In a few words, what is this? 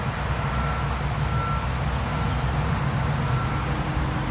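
reversing vehicle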